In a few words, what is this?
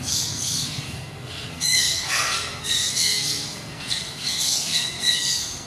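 parrot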